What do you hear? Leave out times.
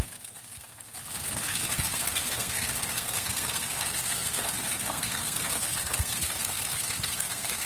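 Rain pouring down in a thunderstorm, a steady dense hiss.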